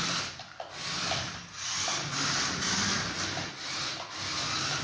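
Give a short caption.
Toy RC rock crawler's small electric motor and plastic gearbox whirring and grinding as it drives. The pitch rises and falls as it speeds up and slows.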